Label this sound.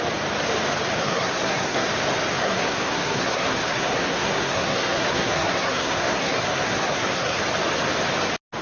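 river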